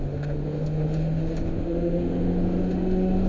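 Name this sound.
car engine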